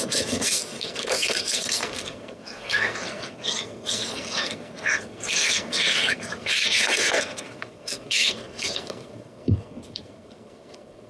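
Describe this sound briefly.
Patterned paper and cardstock being handled, slid and rubbed down by hand on a cutting mat: bursts of rustling and scraping with a few sharp clicks.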